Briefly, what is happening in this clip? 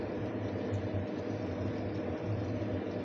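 Steady kitchen background noise: a constant low hum with an even hiss over it while a curry cooks on a gas stove.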